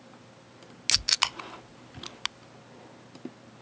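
Computer mouse clicks while switching between applications: three sharp clicks in quick succession a little over a second in, then a single click and a few faint ticks.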